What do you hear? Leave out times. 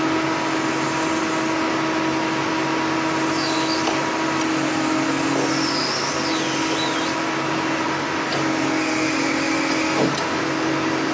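Doosan DX225LC excavator's diesel engine and hydraulic system running steadily under load, powering an SW1100 Super Wedge hydraulic splitter as it drives its wedge into a drilled hole to split rock: a dense, even machine noise with a steady hum.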